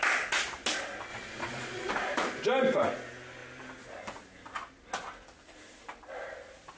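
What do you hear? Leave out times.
A man breathing hard after a high-intensity cardio interval.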